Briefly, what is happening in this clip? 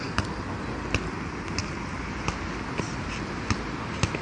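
Basketball being dribbled on a hard outdoor court.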